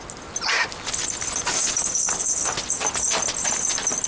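A short sharp sound less than a second in, then a steady high-pitched buzz with scattered soft ticks and taps.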